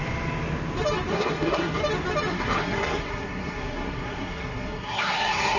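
Vehicle horns sounding over the low rumble of truck engines in a traffic jam, with a sustained horn tone through most of it.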